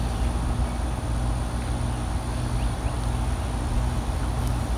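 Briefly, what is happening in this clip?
Steady outdoor background noise.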